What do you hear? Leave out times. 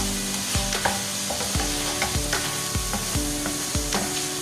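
Chopped tomatoes and ground spices sizzling steadily in hot oil in a pan, while a spatula stirs them, scraping and tapping against the pan now and then.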